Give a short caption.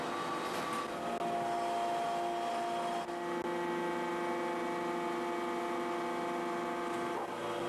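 Deep-drawing press running through a tube-forming stroke: a steady machine hum with several whining tones that shift in pitch a few times as the punch drives the blank into the die.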